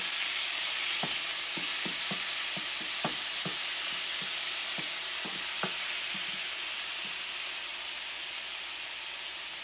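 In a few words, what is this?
frying food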